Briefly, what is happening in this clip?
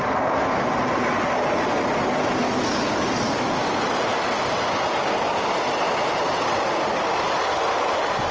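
A container freight train hauled by an EH200 electric locomotive passing at speed.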